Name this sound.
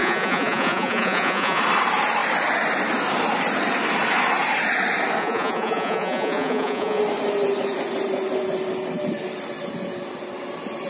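electric train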